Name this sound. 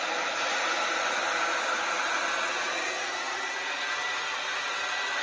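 hair dryer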